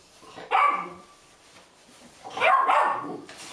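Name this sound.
puppy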